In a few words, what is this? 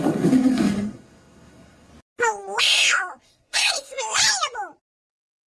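cat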